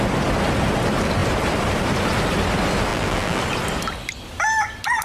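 Steady rain noise, a loud even hiss. About four seconds in it stops abruptly, and a rooster starts to crow in short pitched calls.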